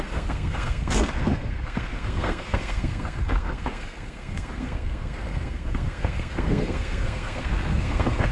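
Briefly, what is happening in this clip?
Wind buffeting a helmet-mounted camera microphone during a fast descent on a mountain bike, with tyres rumbling over a dirt forest trail.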